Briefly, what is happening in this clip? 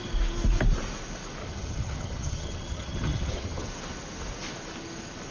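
Rainforest insect chorus: a steady high-pitched buzz.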